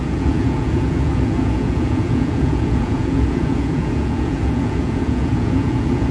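Steady low rumble of a laboratory fume hood's exhaust airflow.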